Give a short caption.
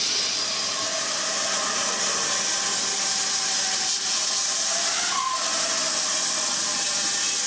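Band saw cutting through a metal casting that a robot holds against the blade: a steady, loud hiss with faint whining tones.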